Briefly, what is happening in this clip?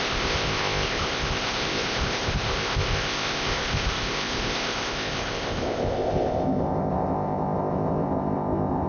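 Mountain stream water rushing over rocks in a steady noise.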